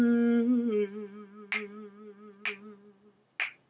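A woman's voice humming a long held note that wavers with vibrato and fades out. Finger snaps keep a slow beat, three about a second apart, starting a little under two seconds in.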